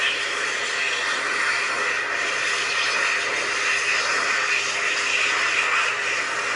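Excel Xlerator high-speed hand dryer fitted with the 0.8 nozzle, running: a loud, steady rush of air with a faint steady motor tone beneath it.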